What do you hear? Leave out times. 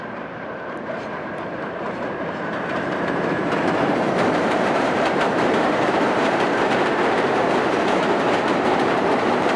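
R68A subway train pulling into an elevated station.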